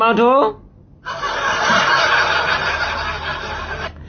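A man laughing: a short voiced chuckle, then a long breathy snicker hissed through the teeth that lasts nearly three seconds and cuts off suddenly.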